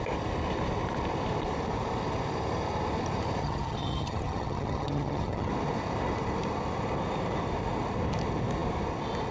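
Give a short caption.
Riding noise on a moving two-wheeler in road traffic: a steady mix of engine, tyre and wind noise.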